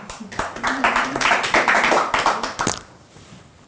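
Audience clapping, a dense patter of many hands that cuts off sharply just before three seconds in.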